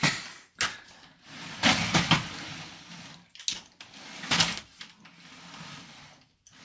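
A large plastic brick-built model being turned around on a wooden tabletop: its base scrapes and slides across the wood in two longer stretches, with a few knocks as it is gripped and set down.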